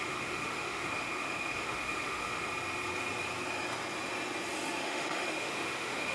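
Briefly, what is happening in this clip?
Incinolet Carefree Deluxe incinerating toilet's squirrel-cage blower motor running, a steady fan noise with a faint high tone.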